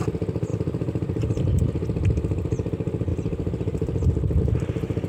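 Small single-cylinder diesel engine driving an irrigation water pump, running steadily with a rapid even chugging of about nine beats a second.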